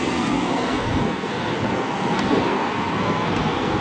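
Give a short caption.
Urban road traffic: vehicles driving past.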